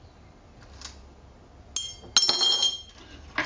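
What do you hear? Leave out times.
Steel wire brush scrubbing a corroded knife-handle liner, a steady rasping.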